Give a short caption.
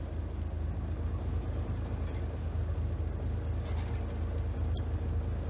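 Fishing boat's Yanmar diesel engine idling with a steady low hum. Over it come scattered taps and wet scrapes of a knife on a cutting board as a fish is filleted.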